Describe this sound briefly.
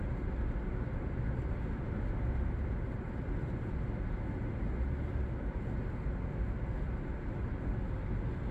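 Steady road and engine noise of a car being driven, heard from inside the cabin: a constant low rumble with no distinct events.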